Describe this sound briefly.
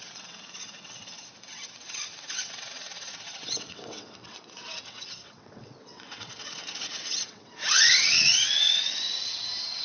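Electric motors of radio-controlled cars whining in repeated bursts of throttle.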